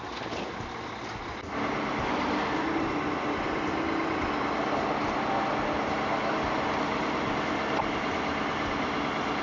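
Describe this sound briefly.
Heavy machinery runs at a steady drone with a low hum.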